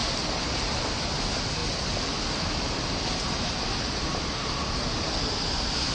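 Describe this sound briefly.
Steady city street noise: a constant hiss of traffic on wet roads.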